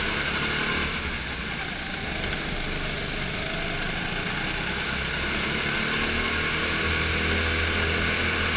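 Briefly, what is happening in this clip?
Go-kart engine running hard, heard from on board the kart, its pitch rising and falling as the driver lifts and accelerates through the corners.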